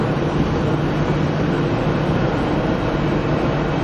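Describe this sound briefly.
Jet engines of a Boeing 737-800 on the runway.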